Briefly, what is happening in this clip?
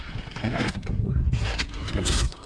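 Mountain bike ridden fast down a dirt trail.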